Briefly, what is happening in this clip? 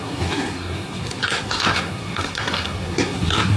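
Crisp fried papri (flat fried dough crackers) being set out on a plate: light, irregular clicks and taps as the pieces touch the plate and each other.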